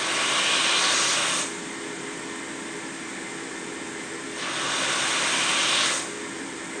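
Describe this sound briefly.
Quantum PSV pressure support ventilator running.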